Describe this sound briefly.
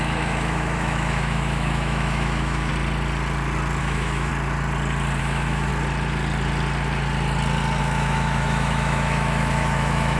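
Simplicity garden tractor's engine running steadily as the tractor drives across a lawn.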